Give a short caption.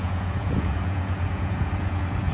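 Two John Deere 6910 tractors' six-cylinder diesel engines running steadily under load, with McHale Fusion baler-wrappers working behind them. The sound builds slowly as they come closer.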